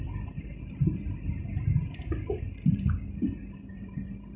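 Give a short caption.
Car driving along a town street, heard from inside the cabin: a low rumble with small clicks and knocks scattered through it.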